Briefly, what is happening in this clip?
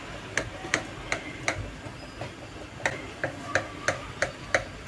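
Knife clicking against a glass baking dish as a soaked chocolate cake is cut into squares.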